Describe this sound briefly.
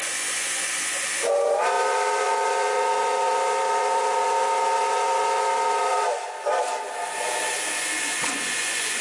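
Soviet L-class steam locomotive hissing steam while standing.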